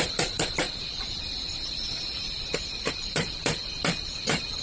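Sharp, irregular clicks and taps from hand work on a car radiator: four quick ones at the start, then a pause, then more at roughly half-second intervals. Under them runs a steady high-pitched insect trill, like crickets.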